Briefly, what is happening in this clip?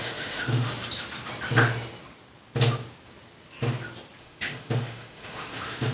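Hands rubbing plant material from a tree together to work it up as a soap.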